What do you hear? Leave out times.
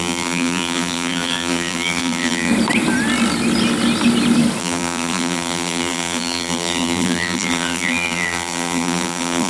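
Songbirds singing in the woods around a meadow: many short chirps and whistled phrases overlapping in a steady chorus, with a few sharp faint clicks.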